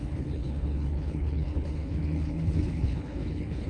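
Steady low rumble with a constant hum, like a vehicle engine running.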